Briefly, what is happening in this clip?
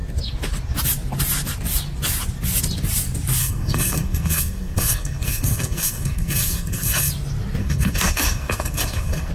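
Plastic broom sweeping a concrete sidewalk: irregular scratchy bristle strokes.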